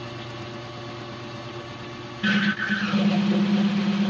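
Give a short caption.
Drill press motor running while a step bit cuts a 7/8-inch hole through 3/16-inch 304 stainless steel plate, lubricated with water.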